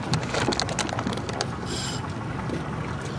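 Fishing reel clicking rapidly for about a second and a half, with a short high hiss a little after that.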